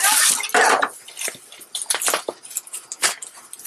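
Handling noises: a short rustle, then a few scattered sharp clicks and taps as the solar maintainer's cord and small plastic parts are moved about.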